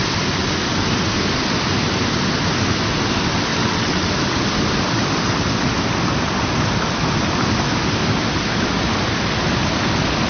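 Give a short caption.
River water pouring steadily over a small weir, a constant rush of churning water with no change in level.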